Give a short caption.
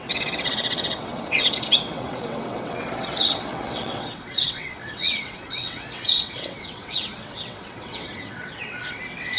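Garden songbirds chirping and calling, many short high notes overlapping throughout.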